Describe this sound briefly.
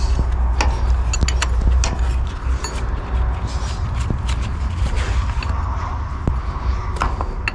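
Metal tools and parts clinking, tapping and scraping during hand repair work on a vintage tractor. The clinks are scattered throughout.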